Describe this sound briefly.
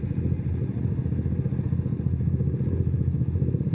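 Motorcycle engine idling steadily in neutral, with no revving, and faint voices now and then.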